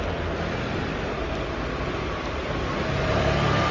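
Steady city street traffic noise: a continuous hiss and low rumble that swells slightly near the end, as if a vehicle is approaching.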